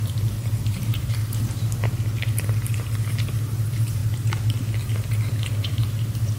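Cat eating soft tuna off a plate: quick, irregular small wet clicks and smacks of chewing and licking, over a steady low hum.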